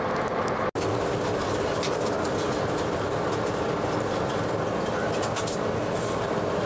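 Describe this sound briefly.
Road vehicle driving on an unsealed gravel road, heard from inside the cabin: steady engine and tyre noise with a few short clicks and rattles.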